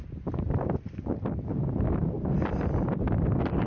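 Wind buffeting the microphone: a loud, gusty rumble with irregular crackles.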